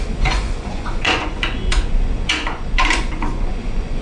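Metal clinks and taps from the steel blade and fittings of a manual guillotine paper cutter being handled and fitted by hand, about eight sharp knocks at irregular intervals over a low steady hum.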